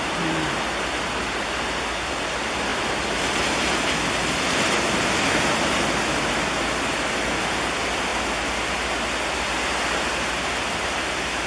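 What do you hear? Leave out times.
Steady rushing noise of wind and sea waves at a rocky breakwater, swelling and easing slowly.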